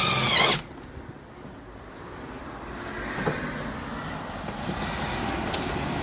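Cordless drill-driver running at full speed driving a screw through cement board into a thin metal profile, winding down about half a second in. It starts up again near the end.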